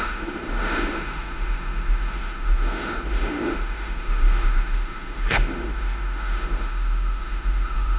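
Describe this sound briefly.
Off-road race machine's engine revving up and down again and again as it is ridden hard over rough trail, heard from a helmet-mounted camera.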